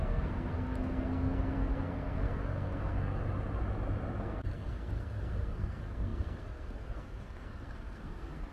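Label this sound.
ambient noise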